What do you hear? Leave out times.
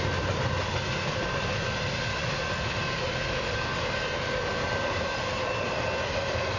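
Intermodal freight train of double-stacked container and trailer cars rolling steadily past, with continuous wheel-on-rail rumble and clatter. A thin, steady high tone runs through it the whole time.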